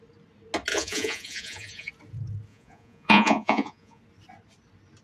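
Water poured from a glass into a plastic blender jug, a splashing pour lasting about a second, followed about three seconds in by a louder, sharp clunk.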